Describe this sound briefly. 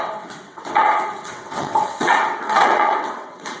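Rottweiler puppy barking in play: a string of short, sharp barks.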